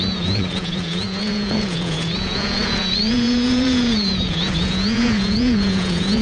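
Electric motors and propellers of an X550AIOP multirotor heard from its onboard camera, a steady whine whose pitch rises and dips over and over as the throttle changes in flight, over rough wind noise on the microphone.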